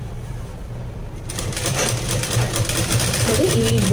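Sewing machine running and stitching, a steady low hum with a rapid mechanical clatter that grows sharper about one and a half seconds in. A woman's voice starts near the end.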